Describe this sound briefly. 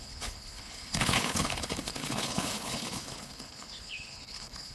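Steady high insect chirring.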